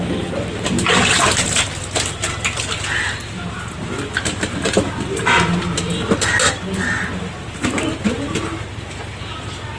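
Steel plates and bowls clinking and knocking together as they are washed by hand, in a scattering of short sharp clinks, the sharpest about six seconds in. Pigeons are cooing in the background.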